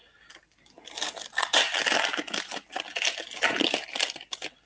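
Foil trading-card pack wrapper being torn open and crinkled by hand, a dense crackling rustle that starts about a second in and stops just before the end.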